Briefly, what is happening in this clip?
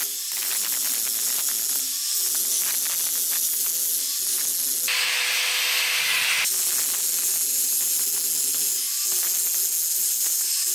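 Handheld angle grinder running, its abrasive disc grinding the steel edge of a butcher's meat cleaver: a steady high-pitched grinding hiss over the motor's whine, dipping briefly a few times.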